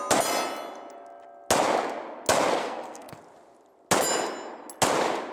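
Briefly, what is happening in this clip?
Glock 19 Gen 4 9mm pistol fired about fifteen times at a steady but unhurried pace.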